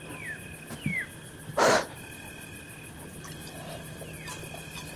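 A single short, loud breathy puff of air from a person, like a sharp snort or exhale, about two seconds in. Two faint falling chirps come before it.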